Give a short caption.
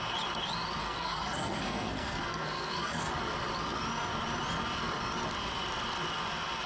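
Onboard sound of a Team Associated TC5 electric RC touring car racing: the motor and drivetrain whine climbs in pitch again and again with each burst of throttle, over a steady hiss of tyres and air.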